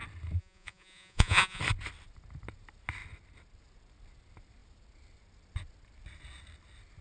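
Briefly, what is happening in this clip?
Wind buffeting on the microphone with a few sharp knocks and scuffs from the camera being handled and turned.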